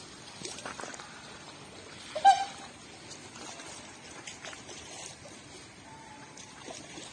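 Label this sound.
duck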